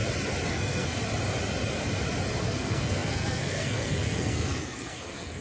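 Large waterfall in heavy, muddy flow, rushing steadily: a continuous noise of falling water that drops in level about four and a half seconds in.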